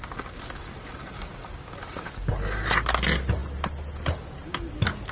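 Clicks, knocks and scraping of camping gear being handled at close range, over a low steady rumble. The handling sounds come mostly in the second half.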